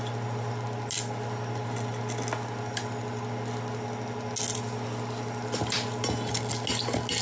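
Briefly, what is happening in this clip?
Whole spices and cashews frying in a little oil in a stainless steel pot: faint sizzling, the small clatter of spices and nuts dropped in, and a silicone spatula stirring and tapping against the pot.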